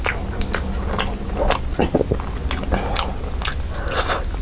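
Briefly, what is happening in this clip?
A person chewing and biting close to the microphone, eating rice, curry and mutton rib meat by hand: many irregular sharp mouth clicks, over a steady low hum.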